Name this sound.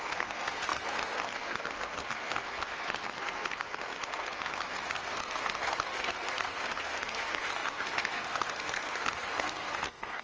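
applause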